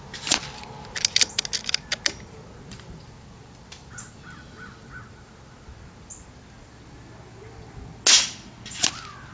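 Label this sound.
air rifle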